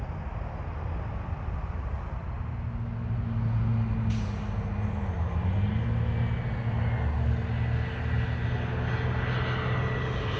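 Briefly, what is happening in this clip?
Jet engines of business jets on landing approach passing overhead.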